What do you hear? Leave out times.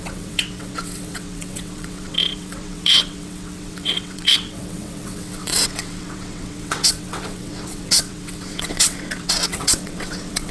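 Scattered light clicks and scratchy taps of hands splattering fountain-pen ink onto a notebook page, over a faint steady low hum.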